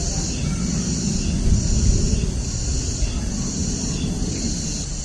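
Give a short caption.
Insect chorus.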